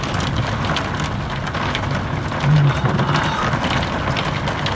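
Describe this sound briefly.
Heavy rain heard through a closed window.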